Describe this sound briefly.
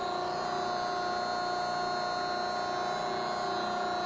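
Steady hum and whine of a Greenerd 10-ton hydraulic press's 5 hp hydraulic pump unit running with the ram at rest.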